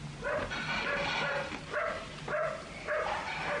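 A dog barking repeatedly, about six short yaps spread over a few seconds.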